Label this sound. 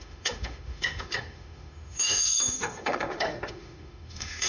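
metal parts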